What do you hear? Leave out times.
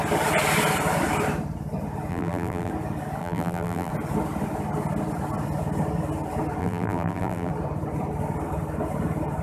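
Dry-coffee huller running steadily as it strips the parchment skin from the beans, hulled green beans pouring from its outlet chute.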